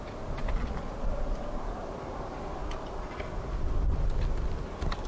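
Wind buffeting the camera microphone in low rumbling gusts that strengthen near the end, over a steady outdoor background noise, with a few faint scattered ticks.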